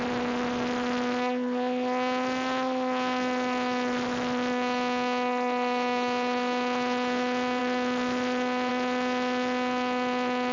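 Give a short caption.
RC T-28 model airplane's motor and propeller, heard close up from its onboard camera, running at a steady high-power whine.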